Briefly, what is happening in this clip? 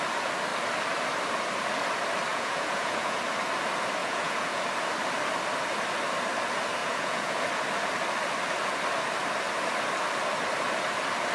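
Water pouring over a reservoir's concrete spillway as the tank overflows: a loud, steady rush of cascading water.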